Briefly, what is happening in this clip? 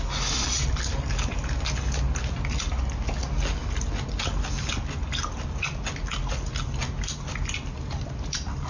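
Close-miked chewing and biting of a mouthful of stir-fried greens, shrimp and rice, with many quick wet mouth clicks and crunches.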